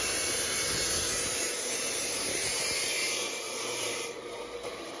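Hercules 15-amp abrasive cut-off saw grinding through a steel exhaust pipe: a loud, hissing grind that eases about one and a half seconds in and stops a little before the end as the cut goes through. The motor then winds down with a faint falling whine.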